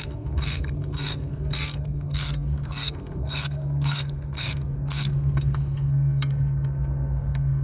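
Ratchet wrench clicking as it is swung back and forth to loosen a bolt on the engine's top cover, in quick regular strokes about two or three a second, turning into slower scattered clicks after about six seconds. A steady low hum runs underneath.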